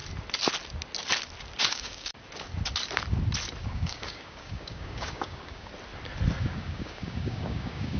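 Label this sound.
footsteps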